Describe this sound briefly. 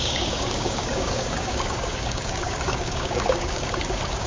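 Steady rushing, flowing-water noise, like a running stream, with a few short high chirps at intervals.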